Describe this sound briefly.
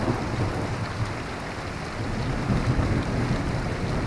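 Steady rain in a thunderstorm.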